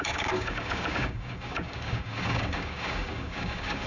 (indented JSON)
{
  "title": "A. Juozapavičiaus pr., Kaunas, Lithuania - Two flagpoles",
  "date": "2021-04-22 14:17:00",
  "description": "Contact microphone recording of two flagpoles standing next to each other. Four microphones were attached to the cables that are holding the flags, that are highly transmissive of every tiny movement of the flag. Changing direction and strength of the wind results in a vast variety of micro movements, resulting in a jagged and ever-changing soundscape. Recorded using ZOOM H5.",
  "latitude": "54.87",
  "longitude": "23.94",
  "altitude": "34",
  "timezone": "Europe/Vilnius"
}